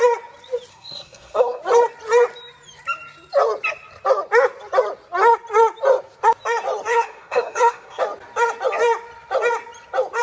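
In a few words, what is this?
dog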